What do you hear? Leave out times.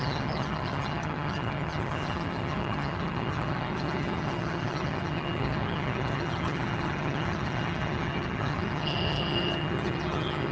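Outdoor park ambience: a steady background rush.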